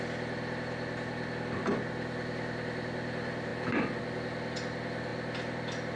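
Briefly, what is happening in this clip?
A steady mechanical hum.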